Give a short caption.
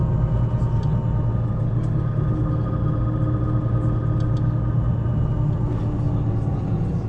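MAN NG 313 articulated bus's diesel engine running under way, a steady low rumble whose pitch slowly rises and falls with engine speed.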